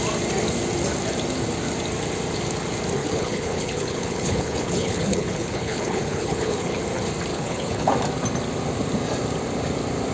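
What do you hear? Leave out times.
Spiral-cut potato on a skewer deep-frying in a steel tray of oil, sizzling steadily.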